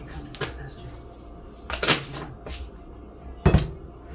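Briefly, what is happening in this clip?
Seasoning bottles handled on a kitchen countertop: scattered clicks and taps from caps and bottles.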